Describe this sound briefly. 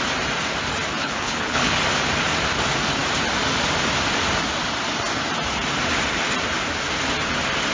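Steady, heavy rain falling without a break.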